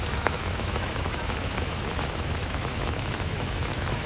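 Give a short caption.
Heavy rain falling steadily, an even downpour with no let-up.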